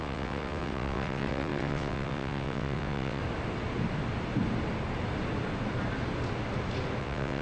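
Steady low hum and hiss of room noise in a lecture hall, with a small knock about halfway through.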